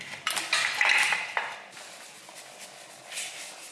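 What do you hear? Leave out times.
Cleaning sounds on a coffee grinder's bean hopper: a bristle brush scrubbing a soft, steady scratch.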